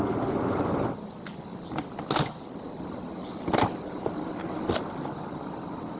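Sharp clicks of an aluminium motorcycle pannier's key lock and latch being worked open: one about two and a half seconds in, a louder one near four seconds, and a lighter one near five, over a steady high insect whine. In the first second a steady rushing noise plays, stopping suddenly.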